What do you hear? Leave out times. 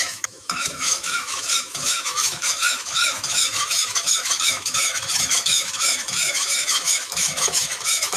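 Metal wire whisk beating dry milk powder into hot milk in a pan.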